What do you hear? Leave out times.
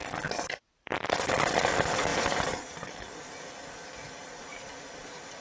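KitchenAid Heavy Duty stand mixer running, its paddle beating butter, sugar and almond powder in the steel bowl.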